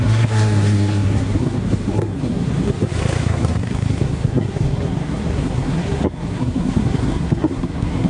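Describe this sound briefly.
A pack of motorcycles riding together, their engines running steadily, heard from a bike within the group. Engine pitch rises and falls as riders speed up and ease off.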